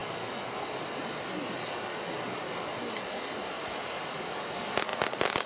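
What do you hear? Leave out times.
Nico Inferno Mega fountain, a ground firework fountain, hissing steadily as it sprays sparks.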